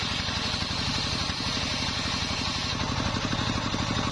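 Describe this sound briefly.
Homemade table circular saw running with a steady drive hum, its blade ripping lengthwise through sengon boards. The cutting comes and goes as the boards are fed.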